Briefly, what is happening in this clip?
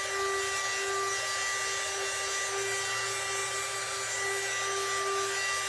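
A mini hot air gun blowing steadily, a rushing fan noise with a high whine.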